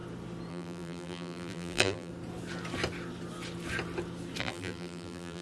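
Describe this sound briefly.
Plastic meat-shredding claws tearing cooked chicken on a ceramic plate: irregular scraping and clicking, with a few sharp clacks where the claws strike the plate. A steady low hum runs underneath.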